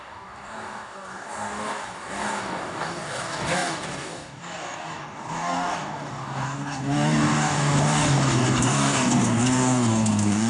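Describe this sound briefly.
Opel Astra GSi rally car's 2.0-litre four-cylinder engine at full throttle on gravel, growing louder as it approaches, its pitch dropping and climbing again several times through gear changes. It is loudest and steady as the car passes close.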